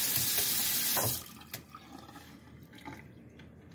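Water running steadily from a kitchen tap, shut off about one and a half seconds in, after which only faint small sounds remain.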